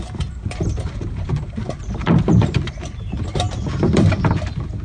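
Golden retriever puppies scrambling about on a wooden deck: irregular paw patter and knocks on the boards, with louder knocks about two seconds and four seconds in.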